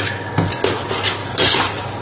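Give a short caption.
A utensil knocking and scraping against the side of a stainless-steel pot while fried aubergines are stirred in: about eight short, irregular clinks.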